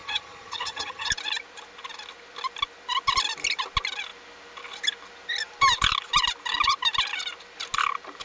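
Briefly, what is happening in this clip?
High-pitched, squeaky chatter and laughter of two people's voices sped up, as on fast-forwarded footage, with a faint steady hum underneath.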